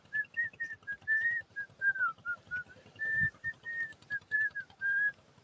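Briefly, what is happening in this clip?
Whistling.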